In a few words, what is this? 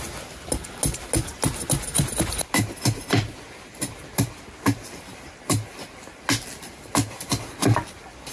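knife chopping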